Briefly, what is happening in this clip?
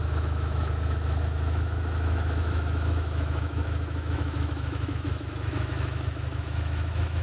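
BMW R1150R's 1130 cc air-and-oil-cooled boxer twin idling steadily.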